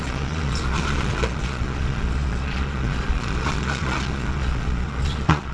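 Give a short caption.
Sportfishing boat's engine running steadily, a constant low hum under the wash of water and wind, with a single sharp knock late on.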